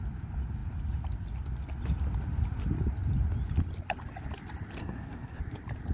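A dog lapping water from the sports cap of a plastic water bottle, its tongue making quick, repeated wet clicks, over a low rumble.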